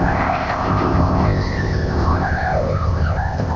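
Big Thunder Mountain Railroad mine-train roller coaster running along its track with a loud, steady rumble. Riders' yells and whoops rise over it, more of them in the second half.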